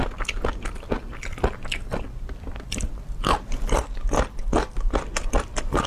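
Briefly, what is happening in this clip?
Close-up chewing of crunchy chicken cartilage: a rapid, irregular run of sharp crunches with biting and mastication.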